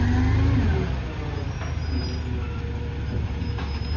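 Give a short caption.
Side-loader garbage truck's diesel engine running as the truck moves slowly along the street.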